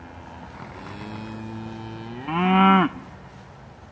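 Highland cow mooing: one long moo that starts low and steady, then rises in pitch and grows loud for its last half-second before breaking off.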